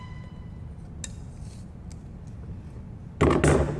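Metal hand tools handled on a workbench: a short metallic ring at the start, a faint click about a second in, then a louder clatter with two knocks near the end.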